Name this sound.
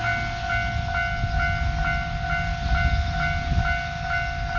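electric train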